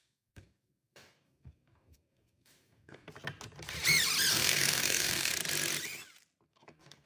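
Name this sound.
cordless drill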